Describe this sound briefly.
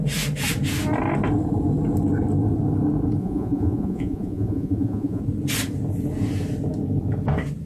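Steady low rumble of a stove burning, with scattered clicks and knocks.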